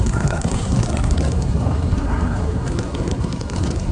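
Harley-Davidson Softail V-twin motorcycles running at a steady cruise, their exhaust a dense low rumble with no clear revving.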